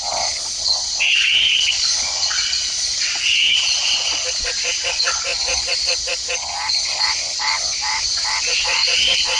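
Male gliding leaf frogs calling at night to attract females: short croaking calls, then a quick run of clicking pulses in the middle and again near the end. A steady high insect chorus runs underneath.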